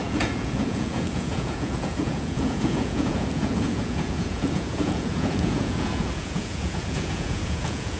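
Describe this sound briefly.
Intercity passenger train coaches rolling past close by, a dense rumble with wheels clicking over the rail joints.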